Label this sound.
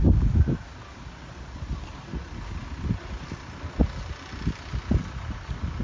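footsteps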